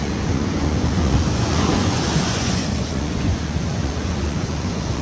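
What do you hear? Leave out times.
Ocean surf washing in steadily.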